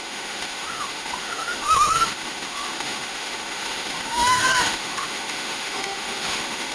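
Steady splashing of water pouring off a children's water-play slide into a shallow pool. Two short high-pitched children's shrieks ring out over it, about two and four and a half seconds in.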